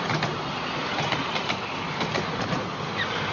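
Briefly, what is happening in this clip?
Miniature-railway passenger carriages rolling past on the track: a steady rumble of wheels on rail with frequent irregular clicks from the wheels and couplings.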